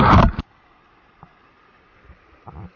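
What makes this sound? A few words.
waterslide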